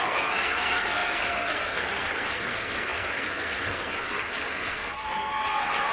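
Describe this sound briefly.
Crowd applauding steadily.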